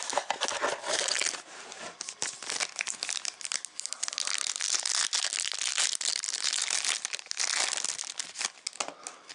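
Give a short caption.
Plastic shrink wrap on a trading-card tin crinkling and tearing as it is stripped off.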